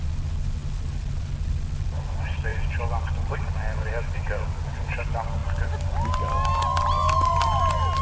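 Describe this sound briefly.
Muffled, indistinct voices in the background over a steady low hum.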